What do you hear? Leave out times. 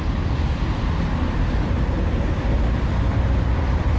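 City street traffic noise: a steady low rumble of cars and other road vehicles.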